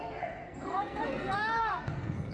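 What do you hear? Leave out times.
Basketball game in a gym: a basketball bouncing on the hardwood floor as it is dribbled, mixed with players' shouts and calls that echo around the hall.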